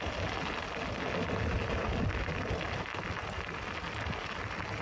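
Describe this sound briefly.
Bicycle tyres rolling over a rough forest path, a steady crackling hiss full of small ticks.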